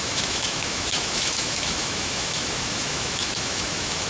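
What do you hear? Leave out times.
Sheet of origami paper being folded and creased by hand into a petal fold: faint paper rustling and crinkling, with scattered soft crackles and ticks in small clusters now and then.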